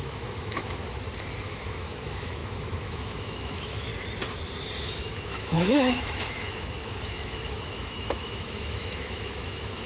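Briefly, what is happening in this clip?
Honeybees humming steadily around an opened hive super. A couple of short clicks sound over the hum.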